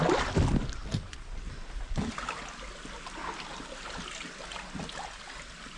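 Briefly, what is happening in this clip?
Water trickling and flowing steadily, as of a stream, with many small splashes and drips.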